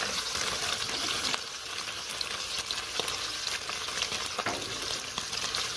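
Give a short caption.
Pieces of freshly caught hilsa fish deep-frying in oil in a pan over a clay stove: a steady sizzling hiss with scattered small pops of spitting oil.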